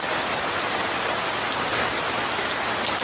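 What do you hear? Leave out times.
Steady heavy rain with scattered sharp drop ticks standing out, and no thunder.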